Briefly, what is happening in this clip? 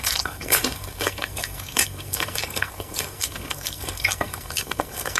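Close-up eating sounds of people eating with their hands: chewing, lip smacks and finger licking.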